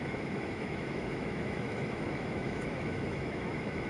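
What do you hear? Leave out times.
Steady in-flight cabin noise of a Ryanair Boeing 737-800, heard from a window seat beside the wing: the CFM56 turbofan engines and airflow make an even rumble, with a steady high-pitched whine on top.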